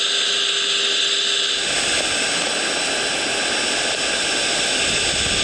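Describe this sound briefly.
Suction unit of a scale RC suction excavator running: the vacuum fan's steady high whine with air rushing through the hose.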